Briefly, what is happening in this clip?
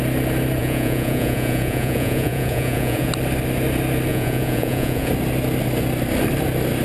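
ATV engine running steadily at cruising speed on a dirt trail, its pitch holding level with no revving.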